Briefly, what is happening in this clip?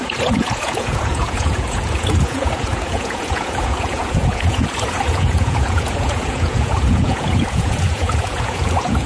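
Shallow river water flowing and rippling steadily, with a gusty low rumble underneath.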